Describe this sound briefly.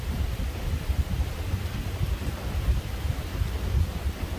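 Steady rain falling in a thunderstorm, with a low, uneven rumble underneath.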